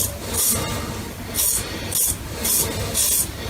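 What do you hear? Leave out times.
Custom 7/8 straight razor with an N690 steel blade cutting lathered stubble on the neck, shaving against the grain.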